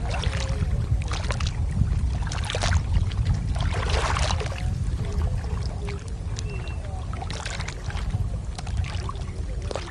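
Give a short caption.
Sea water splashing and sloshing in irregular bursts, as against the hull of a boat under way, over a steady low rumble.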